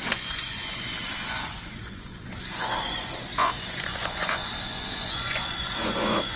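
Light handling noises from fitting a Tesla Model 3 rear quarter glass: masking tape being handled and hands pressing on the glass. A few brief scrapes and taps sound over a faint steady high tone.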